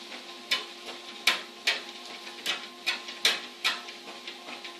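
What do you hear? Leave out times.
Electric treadmill running with a steady motor hum.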